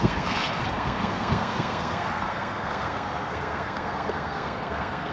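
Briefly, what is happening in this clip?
Small twin-engine business jet rolling out just after touchdown.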